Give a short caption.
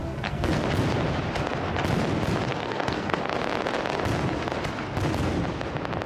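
Fireworks display going off in a continuous barrage: many sharp bangs and cracks one after another over a constant rumbling hiss of launches and bursts.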